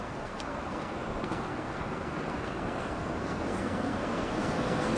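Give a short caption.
Street traffic and a tram running close past the platform.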